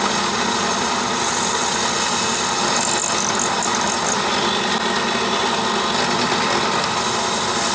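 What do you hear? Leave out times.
Benchtop drill press motor running steadily while drilling holes through the wooden handle scales and steel tang of a knife.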